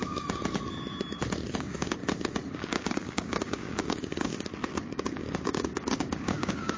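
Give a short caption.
Consumer firework cakes firing together in a finale: a dense, unbroken barrage of rapid bangs and crackle.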